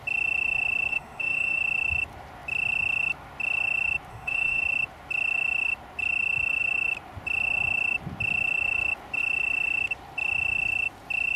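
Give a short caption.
Male Italian tree cricket (Oecanthus pellucens) singing.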